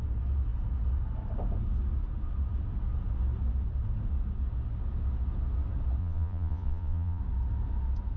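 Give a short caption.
Car driving at highway speed, heard from inside the cabin: a steady low rumble of tyres and engine.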